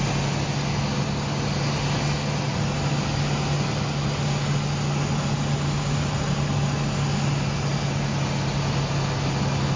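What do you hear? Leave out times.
Light aircraft's piston engine and propeller running with a steady drone.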